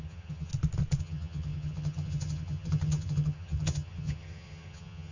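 Typing on a computer keyboard: a quick, uneven run of keystrokes that stops about four seconds in.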